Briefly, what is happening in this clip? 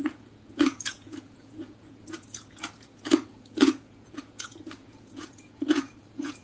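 Chewing a mouthful of fried chicken and raw vegetables.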